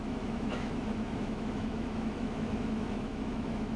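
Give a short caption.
Inside a moving bus: a steady engine drone and running noise with a constant low hum.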